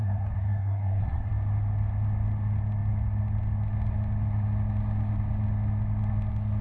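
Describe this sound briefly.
Kymco Citycom S 300i scooter's single-cylinder engine running steadily at cruising speed, with low rushing road and wind noise. The engine note holds steady and shifts only slightly in pitch as the speed changes.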